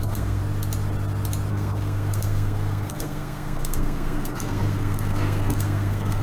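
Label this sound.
computer mouse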